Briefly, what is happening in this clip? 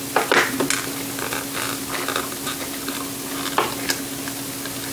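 Hands working at a camera's plastic packaging: scattered short clicks and crinkles.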